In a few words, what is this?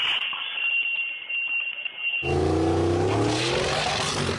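car engine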